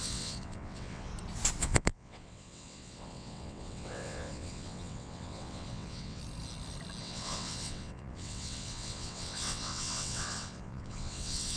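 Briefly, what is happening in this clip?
Spinning reel, a Daiwa Certate 2500S LT, being cranked steadily as a hooked fish is reeled in.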